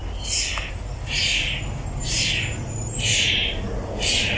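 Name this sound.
animal call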